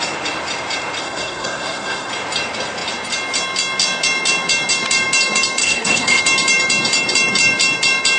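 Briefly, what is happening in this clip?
Railroad grade-crossing bell ringing rapidly over the noise of a passing freight train, growing louder.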